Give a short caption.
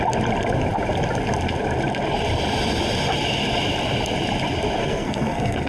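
Scuba diver breathing through a regulator, heard underwater.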